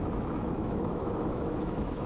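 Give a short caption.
Wind buffeting a skier's body-worn camera microphone, with skis running over groomed piste snow.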